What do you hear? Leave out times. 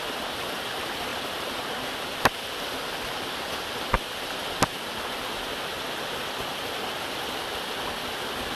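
A small, partly frozen mountain waterfall running over icy rocks, a steady rush of falling water. Sharp single clicks come now and then, about nine in all, mostly in the first two-thirds.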